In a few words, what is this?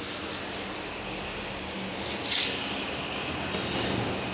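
background noise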